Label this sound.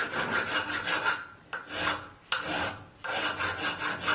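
file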